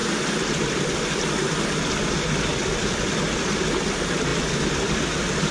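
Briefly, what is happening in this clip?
Steady rush of water from a small cascade spilling into a shallow ditch.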